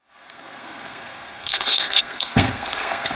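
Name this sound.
clicks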